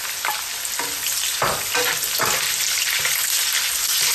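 Chicken innards stir-frying in a hot pan: a steady sizzle, with a few sharp knocks as they are stirred, about a second and a half to two and a half seconds in.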